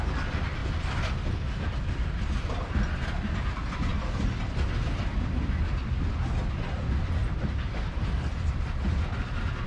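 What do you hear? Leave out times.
Covered hopper cars of a freight unit train rolling past in a steady rumble, with the wheels clicking over the rail joints.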